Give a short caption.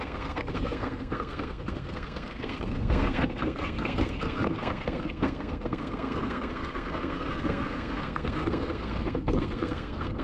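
Mountain bike descending a rough rocky trail: tyres rolling and crunching over rock, with frequent knocks and rattles from the bike as it hits bumps, over a constant rush of wind noise on the camera.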